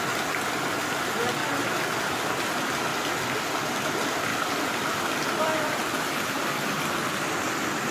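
Heavy rain and floodwater rushing down a narrow lane: a steady, unbroken rush of water.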